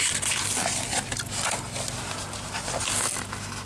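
Pages of a large hardback book being handled and turned: irregular paper rustles and scrapes, with a few sharper ones near the start, in the middle and near the end, over a faint low hum.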